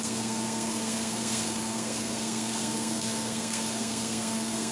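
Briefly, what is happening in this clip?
Steady hum of a running kitchen appliance motor, one strong low tone with fainter higher tones above it, and a few faint clicks scattered through.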